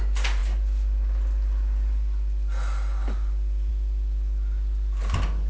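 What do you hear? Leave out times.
A steady low hum with faint steady tones over it, broken by a few soft knocks.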